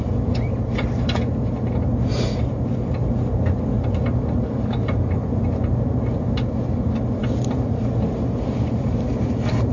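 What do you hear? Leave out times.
Occasional light metallic clinks and scrapes of bolts and hand tools while control-arm bolts are pushed through and their nuts started by hand, over a steady low hum.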